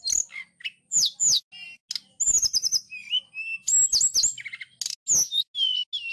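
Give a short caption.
Male hill blue flycatcher (sulingan gunung) singing a fast, varied run of high whistled phrases and warbles, with short breaks between phrases.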